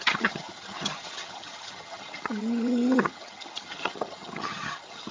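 Hands splashing in shallow stream water and stones knocking together as rocks are turned over in a streambed. About two and a half seconds in comes a short, steady, low-pitched call lasting under a second, the loudest sound here.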